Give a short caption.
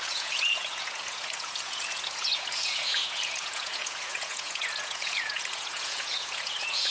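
Water trickling and splashing steadily, with many small bright plinks of drops throughout.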